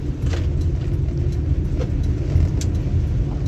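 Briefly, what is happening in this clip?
Inside a car driving on a rain-soaked road.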